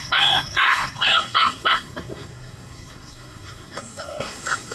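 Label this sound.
puppy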